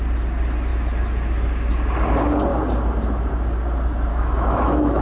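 Volvo semi truck's diesel engine idling with a steady low hum, revved up briefly twice as the accelerator pedal is pumped: once about two seconds in and again near the end.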